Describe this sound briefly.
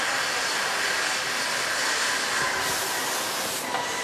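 Steady hissing factory-floor noise with faint high whines running through it, as of fans and machinery running.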